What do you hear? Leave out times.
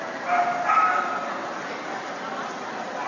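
A dog barking and yipping in short bursts, again and again, over the murmur of people talking.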